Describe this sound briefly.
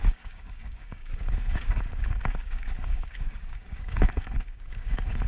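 Mountain bike descending a dirt trail, heard from the rider's own camera: wind rumbling over the microphone, with tyres crunching on dirt and the bike clattering and rattling over bumps.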